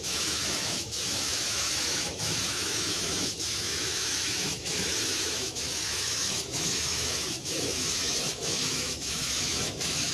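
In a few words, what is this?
spray gun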